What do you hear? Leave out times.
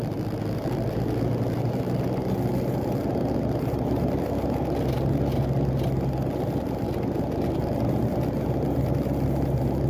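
Loaded truck's diesel engine heard from inside the cab, running steadily at low road speed.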